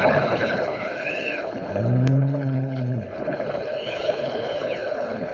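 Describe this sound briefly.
Underwater sound picked up by a submerged camera: swells of rushing air bubbles from a diver over a steady drone.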